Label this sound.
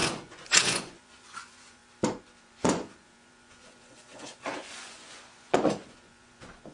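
power tool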